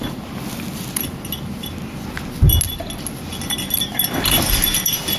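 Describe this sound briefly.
Two puppies play-wrestling: a metal chain collar and tags jingling and clinking in short bursts as they move.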